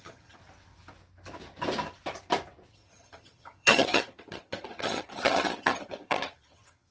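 Pots and dishes knocking and scraping in irregular bursts, with a sharp knock about four seconds in followed by rough scraping.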